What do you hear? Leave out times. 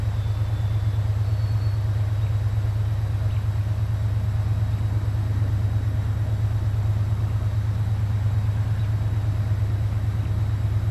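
An engine running steadily: a low, even hum that holds without change.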